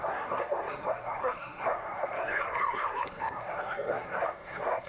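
A yard full of sled dogs barking and yelping over one another in a dense, continuous din: dogs worked up and eager to be taken along on a run.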